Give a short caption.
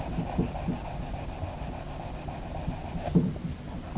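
Pencil strokes scratching and rubbing on paper in quick, almost continuous back-and-forth shading.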